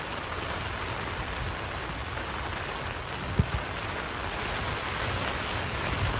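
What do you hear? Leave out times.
Steady rain falling on a tent's fabric, heard from inside the tent.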